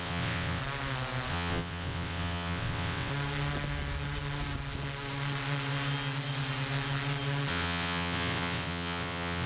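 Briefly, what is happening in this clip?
Hexacopter drone's electric motors and propellers whirring, heard from the camera on board: a loud, steady buzzing hum whose pitch wavers now and then as the motors change speed, with a thin steady high whine over it.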